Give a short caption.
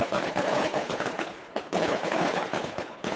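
Fireworks display: aerial shells bursting in a rapid, unbroken run of sharp bangs and crackling.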